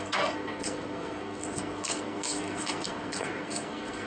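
Oracle cards being handled and shuffled in the hands: a scattered series of light, sharp card flicks and snaps, about a dozen, over a faint steady hum.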